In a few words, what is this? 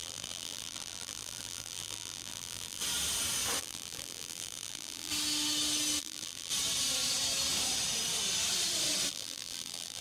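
hiss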